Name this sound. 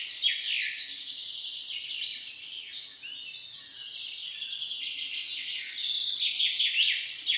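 bird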